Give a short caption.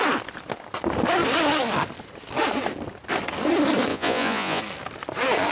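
A zipper being run along the doorway of an inflatable air tent to attach a clear urethane extension panel, going in several rasping pulls with short pauses between them, mixed with the crinkling of the stiff plastic sheet.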